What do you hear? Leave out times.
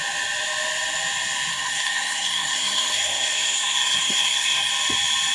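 Samsung washing-machine universal motor running off a bench power supply at low voltage.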